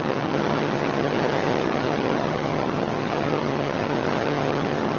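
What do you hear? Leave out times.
Wind blowing.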